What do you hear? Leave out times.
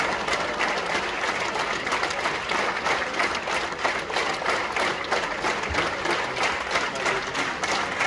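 Large theatre audience applauding the cast at a curtain call, a dense, steady clapping that keeps up without a break.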